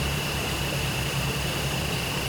茅埔坑溪, 茅埔坑溼地公園 Puli Township - In the stream
Bird calls, Insect sounds, Early morning, Crowing sounds, sound of water streams
Zoom H2n MS+XY